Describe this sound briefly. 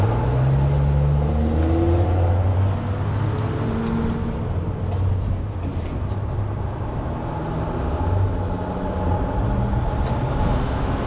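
Car driving on city streets: steady engine and road noise.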